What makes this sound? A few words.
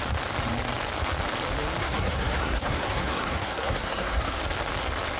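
rain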